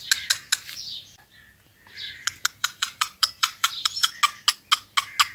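Indian ringneck parrot making short, sharp clicks: a few at first, then after a pause a fast run of about four or five a second.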